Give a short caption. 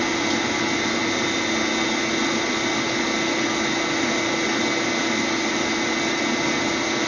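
Bacharach diesel injection test stand running steadily, driving a VE rotary injection pump that feeds the test injectors into the graduated vials. A steady hum with a constant high tone over it.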